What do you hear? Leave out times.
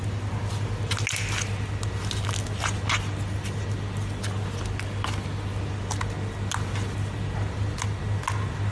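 Fingers kneading and pressing soft slime close to the microphone, making irregular sharp clicks and pops as it sticks to the fingers and pulls away. A steady low hum runs underneath.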